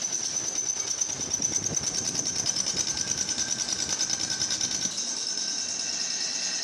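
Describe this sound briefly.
Metal lathe running in a machine shop.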